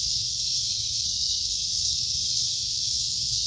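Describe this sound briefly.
A chorus of cicadas: a steady, unbroken high-pitched drone.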